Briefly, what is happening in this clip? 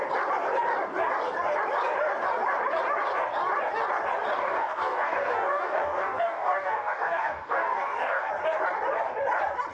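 Many dogs barking at once, a continuous overlapping din of barks with no break.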